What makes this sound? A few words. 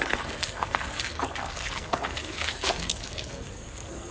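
fish splashing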